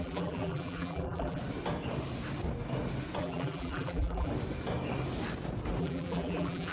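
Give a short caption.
Paper take-away box forming machine running.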